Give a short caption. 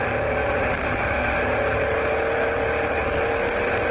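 Sidecar motorcycle engine running under load, its pitch rising and falling as the outfit is ridden, with a steady rush of wind and road noise over it.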